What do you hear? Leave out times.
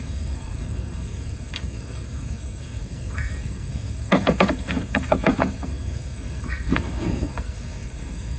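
Hand tools clinking and knocking against a tractor's transmission housing as a side panel is worked off.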